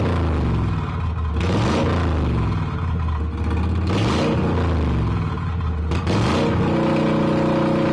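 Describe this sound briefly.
Racing lawn mower's new V-twin engine with a stainless steel exhaust, idling steadily.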